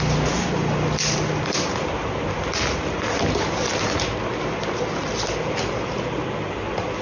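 Handling noise as a packaged suit is brought out and opened: a few short, sharp crinkles and clicks, the loudest about one, one and a half, two and a half and three seconds in, over a steady background hiss.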